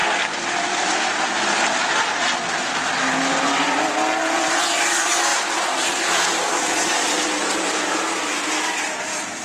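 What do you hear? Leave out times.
A pack of sportsman stock cars racing around an oval track, their engines rising and falling in pitch as they pass.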